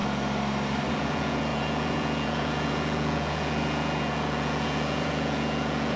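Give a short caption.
Gas engine of a portable bandsaw sawmill idling.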